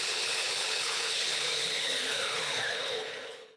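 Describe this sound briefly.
A GMC DB305SMS 305 mm sliding mitre saw's 1800 W motor starts and runs at speed while the blade cuts a depth-limited trench across softwood timber.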